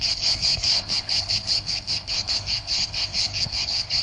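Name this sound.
insects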